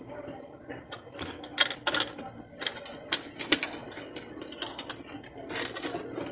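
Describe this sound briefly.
Light clicks and taps of a metal hand tool working against a wooden board and hull.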